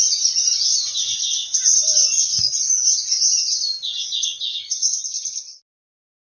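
Birds chirping in a dense, rapid chorus, with a thin steady high whine that ends at a faint click about two and a half seconds in. The sound cuts off short of six seconds.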